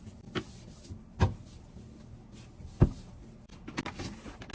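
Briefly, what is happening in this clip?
Groceries set down on a refrigerator's glass shelves: a string of irregular knocks and clunks from cans, plastic jugs and containers.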